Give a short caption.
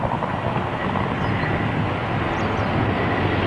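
Lockheed Super Constellation's four Wright R-3350 radial piston engines and propellers droning on landing approach, growing louder as the aircraft comes nearer.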